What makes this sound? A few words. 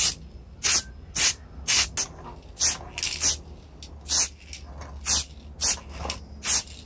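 spray paint can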